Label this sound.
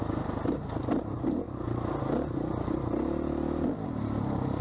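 dirt bike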